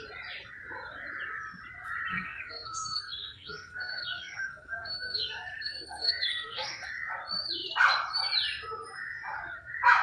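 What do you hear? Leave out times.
Small songbirds chirping busily, with many short, repeated chirps and hooked calls that overlap one another.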